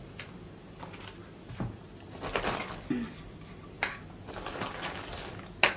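Plastic vacuum cleaner attachments being unpacked and handled: a plastic bag crinkling and rustling, with scattered clicks and knocks of the hard plastic parts, the sharpest click about five and a half seconds in.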